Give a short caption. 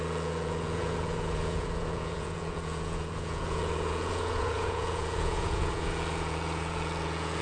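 Engine of a vintage earthmoving machine running at a steady, even speed.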